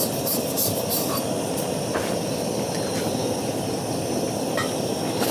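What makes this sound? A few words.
coffee grinder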